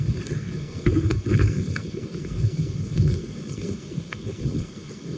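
Underwater sound picked up by a GoPro in its waterproof housing on the seabed: a muffled, irregular low rumble of moving water, with scattered sharp clicks and crackles over it.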